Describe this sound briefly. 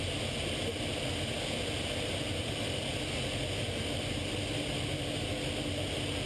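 Steady engine and rushing-air noise inside the cockpit of a small aerobatic aircraft in flight, loud and unbroken.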